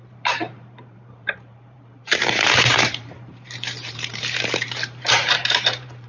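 A deck of tarot cards being shuffled by hand: a few light shuffles, then longer rasping bursts of cards sliding and riffling together, the loudest about two seconds in.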